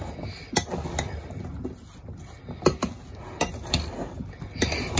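Chopped fruit being tossed by hand in a glass bowl: soft, wet shifting of the fruit pieces with a few light, scattered clicks.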